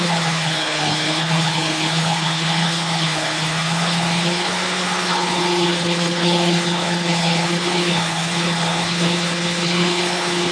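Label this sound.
chainsaw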